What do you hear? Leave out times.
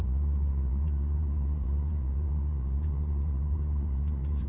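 Steady low rumble of an airliner cabin.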